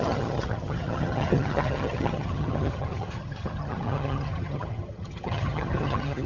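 Kayak paddles dipping and splashing in calm water, with water trickling and sloshing, and one louder dull thump about one and a half seconds in.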